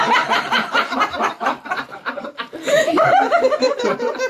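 A group of people laughing, with a louder burst of laughter about two and a half seconds in.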